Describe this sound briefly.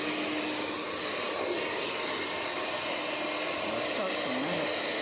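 Handheld hair dryer running steadily: a constant rush of blown air over a low motor hum.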